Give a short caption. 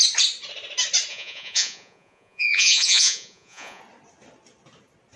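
Small pet parrots chirping in quick, high-pitched bursts.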